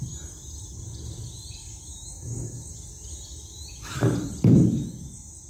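Two dull thuds about three and a half seconds in, half a second apart, over a steady high-pitched cricket-like hiss.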